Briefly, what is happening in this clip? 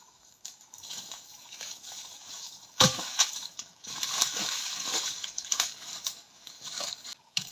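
Footsteps and movement through dry leaf litter and twigs, crunching and rustling with sharp crackles and snaps.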